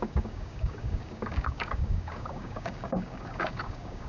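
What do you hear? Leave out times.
Water lapping and slapping against a small wooden outrigger boat drifting at sea.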